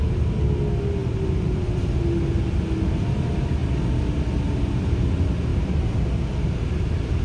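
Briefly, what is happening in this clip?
Interior noise of a 2010 New Flyer D35LFR diesel city bus on the move: steady engine and road rumble, with the engine and transmission pitch gliding up and down as the bus speeds up and slows.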